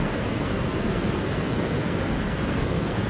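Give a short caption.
Whitewater river rapids rushing over boulders: a steady, unbroken rush of water.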